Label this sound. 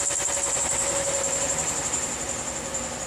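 truck engine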